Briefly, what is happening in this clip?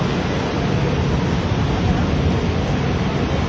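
Heavy tropical downpour with floodwater rushing through a street: a steady, loud wash of rain and moving water with no let-up.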